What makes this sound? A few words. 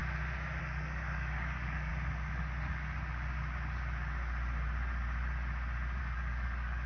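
heavy machinery engine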